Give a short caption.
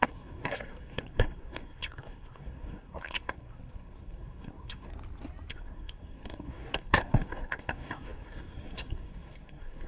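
Close-miked eating sounds: chewing and crunching.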